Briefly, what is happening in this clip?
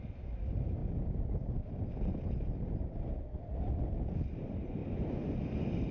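Airflow buffeting a GoPro camera's microphone in paragliding flight: a loud, fluctuating rumble of wind noise.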